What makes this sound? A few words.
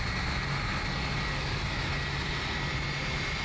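jet engine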